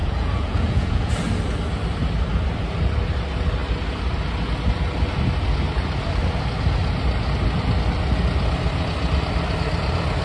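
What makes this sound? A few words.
tractor engine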